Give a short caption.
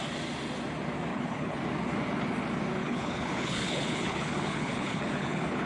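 Heavy diesel engine of a heavy-haul tractor unit running steadily as the oversized transport creeps along.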